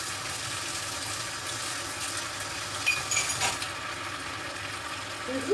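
Vegetables frying in a pan on an induction hob: a steady sizzle, with a couple of faint clicks a little past halfway. A woman's voice starts to sing right at the end.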